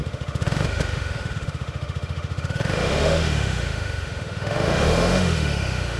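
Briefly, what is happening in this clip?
2022 Yamaha Xmax 300 SP scooter's 292cc liquid-cooled single-cylinder four-stroke engine idling through its stock exhaust.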